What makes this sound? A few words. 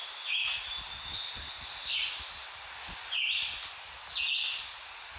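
woodland calls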